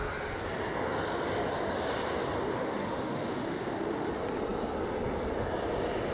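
Boeing 737-800's CFM56-7B jet engines running at low ground power as the airliner moves on the apron, a steady rushing engine noise that swells slightly a second or two in.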